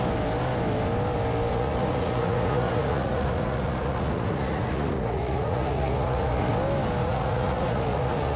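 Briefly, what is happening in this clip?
Sprint car engine at full speed on a dirt oval, heard onboard over a heavy wind rush, its pitch wavering as the car goes through the turns.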